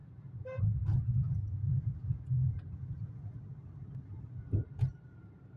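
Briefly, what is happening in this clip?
Low rumble of engine and road noise inside a moving car.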